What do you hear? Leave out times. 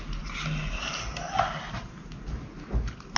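Wire whisk stirring thick chocolate cream in a metal saucepan, working in a piece of butter: soft swishing and scraping against the pan in stretches.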